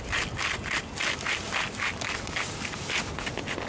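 Crunching footsteps on gritty asphalt, a quick, even run of steps that grows fainter in the last second or so.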